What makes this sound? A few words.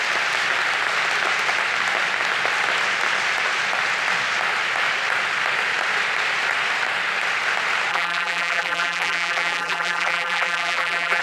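applause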